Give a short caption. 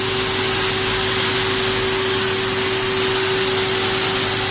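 Carpet extractor running under steady suction as its cleaning wand is drawn across the carpet: a constant motor whine over a hiss of air and water being pulled up through the wand.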